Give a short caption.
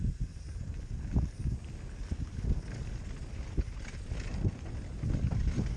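Downhill mountain bike ridden fast over a rough, rooty forest trail, heard from the rider's helmet: a steady low rumble of tyres and bike with frequent knocks and rattles as it hits roots and bumps, and wind buffeting the microphone.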